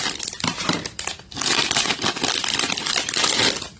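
Clear plastic sleeve crinkling and rustling in the hands as photocards are pulled out of it, in two runs of crackles with a short pause about one and a half seconds in.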